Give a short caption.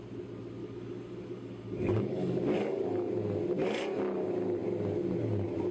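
Toyota Sequoia V8 breathing through a Flowmaster 40 Series exhaust, revved repeatedly from idle.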